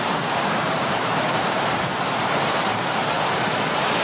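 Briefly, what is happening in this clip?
Heavy surf breaking and washing in a strong wind: a continuous rushing noise.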